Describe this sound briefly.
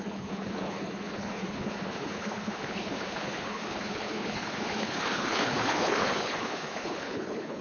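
Small waves breaking and washing on a sandy shore.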